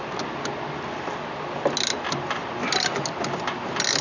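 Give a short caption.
Hand ratchet clicking as it backs out a screw on the wiper motor's pulse-board cover. A few single clicks come first.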